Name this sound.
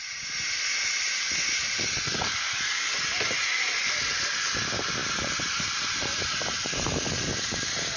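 air line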